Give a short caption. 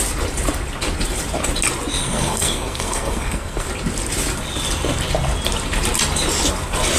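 Close-up eating sounds: wet chewing and lip smacks, with soft squishing and rustling as fingers mix rice and curry on a banana leaf.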